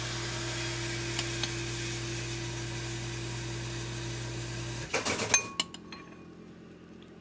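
Household water-supply pump running with a steady hum, then shutting off about four and a half seconds in, followed by a few light clinks. The pump is cycling on and off too often, which the owner thinks means something is wrong with it.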